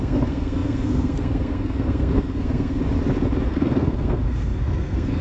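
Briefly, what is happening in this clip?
Motorcycle engine running steadily on the move, with the engine note easing off briefly a few times, over steady wind and road noise.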